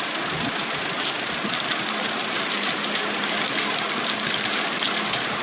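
Steady outdoor background hiss with a faint low hum, broken by a few short sharp clicks about four and a half seconds in.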